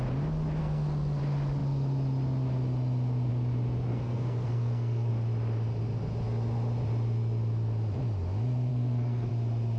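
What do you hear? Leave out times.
Honda CB1000R's inline-four engine running steadily under way.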